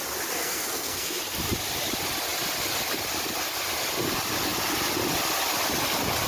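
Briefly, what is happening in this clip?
Artificial waterfall pouring down a rock wall into a drain.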